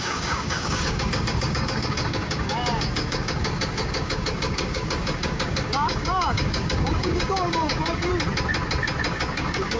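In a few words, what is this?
truck engine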